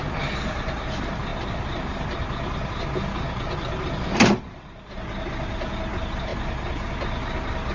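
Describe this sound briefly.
Mercedes-Benz Actros 1848 truck's V6 diesel running at idle, heard from inside the cab, with four sharp knocks spread through.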